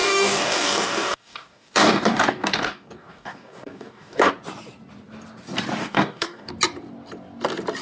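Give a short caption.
Table saw ripping a board.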